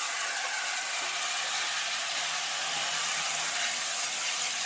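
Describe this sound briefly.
LNER Class A4 steam locomotive No. 60007 rolling slowly past with a steady hiss of escaping steam, its Pullman carriages following.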